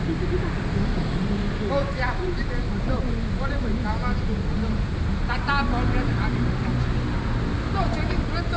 Guangzhou St., Wanhua Dist., Taipei City - Hawking fruit sound
Taipei City, Taiwan, 3 November 2012